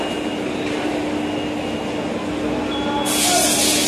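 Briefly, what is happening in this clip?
Machinery on a circuit-board assembly line running with a steady hum.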